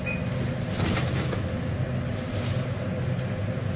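Plastic hairdressing cape rustling and hands working through hair, a few short crinkles over a steady low background hum.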